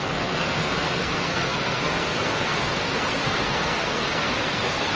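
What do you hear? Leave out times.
Waterfall cascades pouring over tiered limestone shelves into pools.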